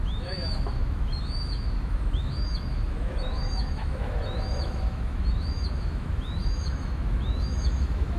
cologne, rheinauufer, at the malakow tower
sonntäglicher kaffeebetrieb, seevögel und der verkehr der rheinuferstrasse
soundmap nrw: social ambiences/ listen to the people - in & outdoor nearfield recordings